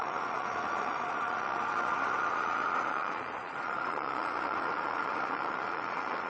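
Honda NT700V motorcycle's V-twin engine running at road speed, with wind rushing past the camera. The engine note climbs, dips briefly about halfway through, then carries on.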